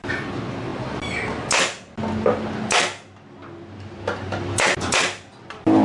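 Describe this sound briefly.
Pneumatic nail gun firing nails into plywood and timber formwork: dozens of sharp shots at irregular intervals, sometimes two in quick succession.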